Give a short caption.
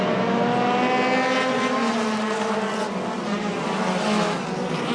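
A pack of pure stock race cars running laps on a short oval track, several engines heard at once, their pitch rising and falling as the cars pass and go around the turns.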